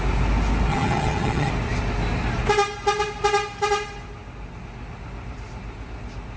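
Bus horn sounding four short toots about three seconds in, over the low rumble of a Hino AK8 bus heard from inside. The rumble drops to a softer level after the toots.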